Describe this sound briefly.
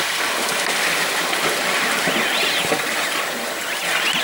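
African elephants drinking at a muddy waterhole, with water splashing and sucking at their trunks, under a steady run of short high chirping calls.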